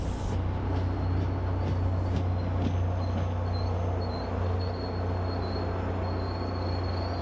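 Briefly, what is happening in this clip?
MBTA commuter rail train arriving at a station.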